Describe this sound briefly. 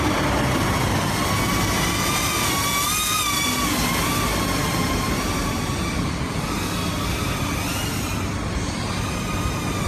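Small FPV quadcopter's electric motors and propellers whining.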